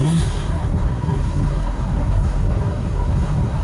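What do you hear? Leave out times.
Steady low road and tyre rumble with engine noise inside a car cruising at highway speed, with a faint steady whine.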